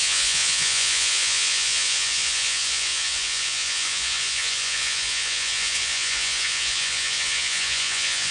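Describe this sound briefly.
Marinated chicken leg quarters searing in hot oil in a karahi: a steady sizzle that swells louder several times as more pieces are laid into the pan.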